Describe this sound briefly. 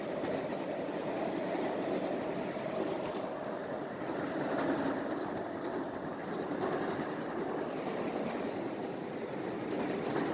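Passenger train running along the line, heard from inside the car: the steady, even noise of the wheels on the rails.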